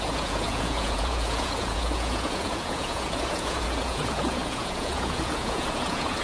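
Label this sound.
stream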